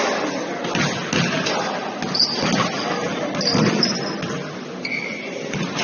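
Basketball game play in a large gym: a basketball bouncing on the court with scattered thuds, and short high squeaks of sneakers on the floor.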